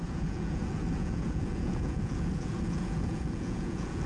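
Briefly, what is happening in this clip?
Steady wind rush on the microphone of a camera riding in a road-cycling pack at racing speed.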